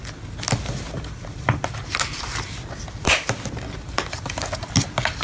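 Paper planner inserts rustling as they are handled on a six-ring binder, with scattered light clicks and one sharp, loud click about three seconds in as the metal rings snap shut.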